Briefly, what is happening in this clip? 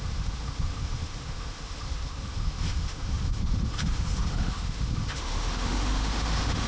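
JCB 3DX backhoe loader's diesel engine running as the machine works on a gravel mound, its pitch rising and falling with the load.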